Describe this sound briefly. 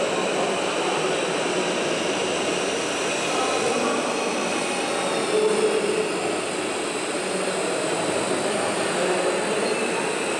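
Steady whine and hiss of a large-scale RC Liebherr 954 hydraulic excavator's pump as the machine digs and swings its loaded bucket.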